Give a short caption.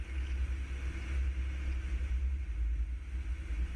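A car driving at highway speed: a loud, steady rumble of wind and road noise with the engine's hum underneath.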